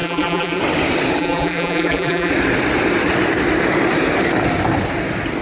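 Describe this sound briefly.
A vehicle passing by.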